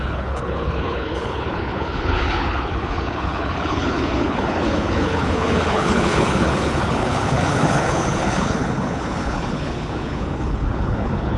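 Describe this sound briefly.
Steady traffic and airport rumble.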